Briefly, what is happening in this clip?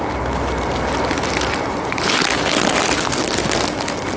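Crackling, crumpling rustle of a camcorder being moved close through grass and dry leaves, in two bursts.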